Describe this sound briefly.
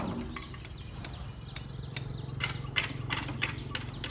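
Building-site work noise.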